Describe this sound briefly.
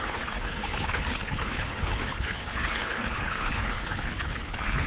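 Riding noise of a Specialized Turbo Levo electric mountain bike descending a loose, steep trail: tyres crunching over dirt and gravel, a constant clatter of small knocks from the bike, and wind on the microphone.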